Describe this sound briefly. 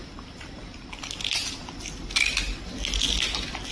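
Pet monkeys chewing and smacking on soft cake: irregular, quick, crackly eating noises.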